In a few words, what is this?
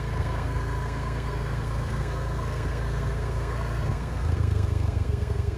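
engine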